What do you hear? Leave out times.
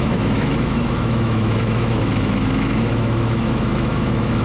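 Cub Cadet XT1 ST54 riding lawn mower running steadily, its engine hum and blades working through tall, thick grass and weeds.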